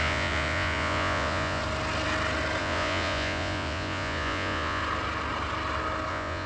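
GE TE33AC diesel-electric pusher locomotive's GEVO-12 engine working hard at the rear of a freight train: a steady drone with a humming tone that slowly fades as the train pulls away.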